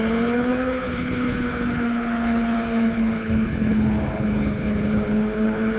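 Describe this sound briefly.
2013 BMW HP4's inline-four engine heard onboard, accelerating hard out of a slow corner.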